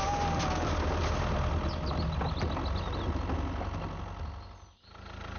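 Steady low rumble of a tractor engine. It dips away to almost nothing about five seconds in, then comes back.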